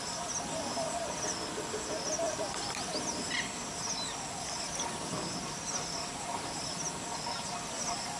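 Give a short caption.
Outdoor ambience dominated by insects.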